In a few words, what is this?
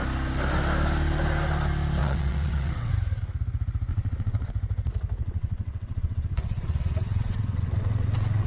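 ATV engine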